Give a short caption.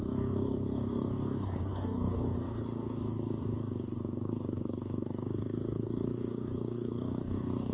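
An ATV engine running steadily at a near-constant speed.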